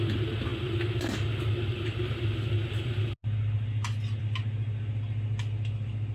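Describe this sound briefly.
Kitchen food-prep sounds: utensils clicking and knocking against bowls as sauce is mixed and stirred into sliced beef, over a steady low hum.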